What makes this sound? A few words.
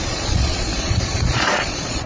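spray can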